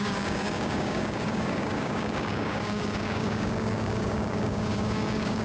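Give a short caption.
Small drone's propellers buzzing steadily in flight, their pitch wavering up and down now and then as it manoeuvres.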